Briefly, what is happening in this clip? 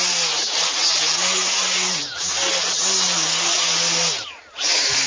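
String trimmer running as its line edges along a concrete curb, the motor's pitch dipping and recovering as it meets the grass.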